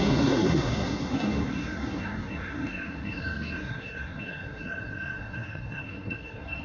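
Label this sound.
freight train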